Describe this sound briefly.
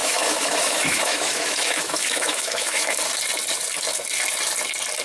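Hot water poured from a kettle into a plastic tub, a steady splashing pour over a wire basket and metal model parts.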